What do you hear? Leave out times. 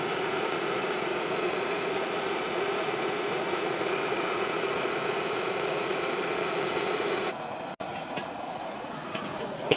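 Gas burner running full under a new stainless steel wok being heated for seasoning: a steady rushing hiss.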